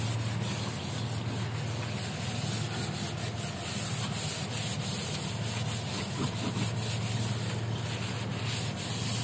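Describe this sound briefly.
Stainless steel kitchen sink being scrubbed with cleaning powder and a crumpled plastic bag: a steady rubbing and scraping on the metal.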